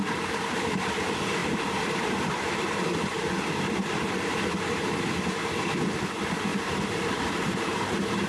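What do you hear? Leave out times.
Diesel train running steadily along the track: a continuous rumble of wheels on rail under a steady hum, with a couple of sharp clicks from the wheels passing rail joints.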